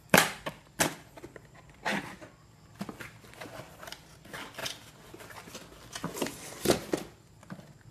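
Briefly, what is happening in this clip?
Cardboard box and plastic packaging being handled while items are taken out: irregular rustling and crinkling with scattered sharp clicks and knocks.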